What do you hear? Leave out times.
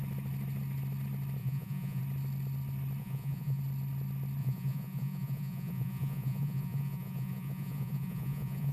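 Helicopter in flight, heard from inside the cabin: the rotor and engine run in a loud, steady, unbroken drone.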